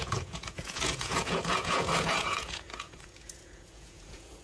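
A knife sawing back and forth through a crusty home-baked loaf onto a wooden cutting board, in quick strokes that stop about two and a half seconds in as the slice comes free.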